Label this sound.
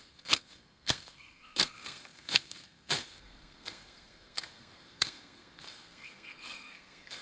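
hoe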